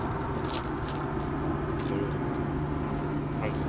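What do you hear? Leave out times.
Soft rustling and scattered light clicks of a shoulder bag being searched and papers handled, over a steady low hum.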